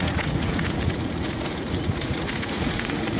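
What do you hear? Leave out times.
Steady crackling, rattling noise of a bicycle rolling along a rough paved path strewn with leaves.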